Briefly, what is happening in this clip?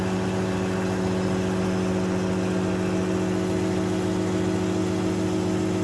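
The Rotax 582 two-stroke engine and propeller of a Spectrum Beaver ultralight droning steadily in cruise flight, heard from on board.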